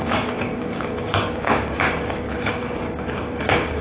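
Tarot cards being shuffled by hand: an irregular run of soft card clicks and snaps, a few sharper than the rest.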